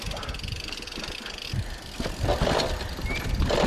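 Mountain bike rolling along a dirt and stone forest singletrack: tyres on the trail with rattles from the bike, and louder rough patches about halfway through and near the end.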